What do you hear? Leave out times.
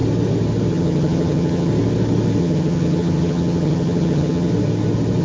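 Steady low hum inside a car's cabin, with no change or break.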